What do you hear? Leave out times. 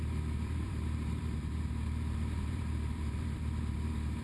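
Cessna 172's engine and propeller running steadily in flight, heard inside the cabin as a loud, even low drone.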